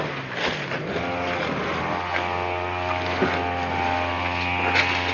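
Small engine running steadily at a constant pitch, which sags and picks back up about half a second in, with a few sharp clicks over it.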